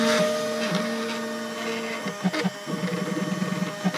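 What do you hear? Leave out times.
Self-built Ultimaker-style 3D printer printing: its stepper motors run in several steady tones that dip and break off as the print head changes direction.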